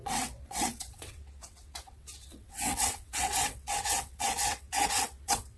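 The 180-grit side of a nail file rasping back and forth across a cured polygel nail: three strokes, a pause of about a second and a half, then a steady run of quick strokes, three or four a second.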